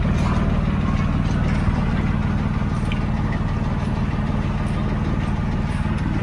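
Outrigger boat's engine running steadily, a constant low hum with no change in pace.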